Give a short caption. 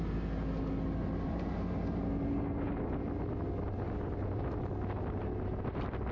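Outboard motor of a Stratos bass boat throttling up.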